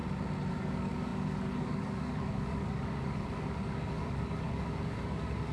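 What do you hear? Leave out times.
Diesel engine of a 1993 Mercedes-Benz O 405 G articulated bus running steadily.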